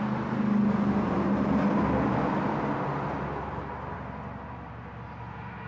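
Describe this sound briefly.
Heavy semi-trailer trucks passing on a highway.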